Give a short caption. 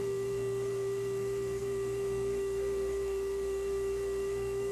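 Steady electrical hum on an aircraft intercom recording: one unchanging tone near 400 Hz with fainter higher tones, the whine of the aircraft's AC power system leaking into the audio. No sound of the missile launch is heard.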